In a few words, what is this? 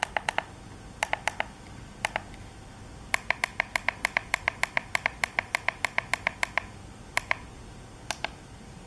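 display buttons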